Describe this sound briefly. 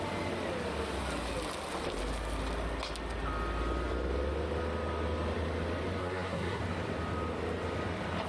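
Cat 160M motor grader's diesel engine running under changing load as its blade pushes through a pile of gravel, the engine note rising and falling.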